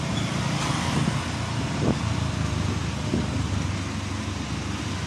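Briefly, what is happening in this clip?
Motorcycle engine running steadily while riding in light street traffic, with road and wind noise and a few brief swells.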